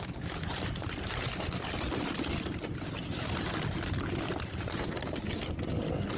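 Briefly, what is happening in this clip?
Paper sandwich wrapper crinkling and rustling as it is unwrapped by hand.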